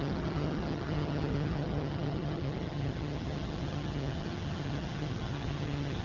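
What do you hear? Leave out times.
Steady rush of turbulent water pouring from a dam's open spillway gates, with wind buffeting the microphone.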